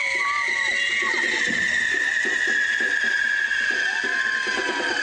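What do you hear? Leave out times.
Hand-held spark-fountain firework giving a loud, steady whistle that slowly falls in pitch, over a dense crackling hiss of burning sparks. Crowd voices are heard underneath.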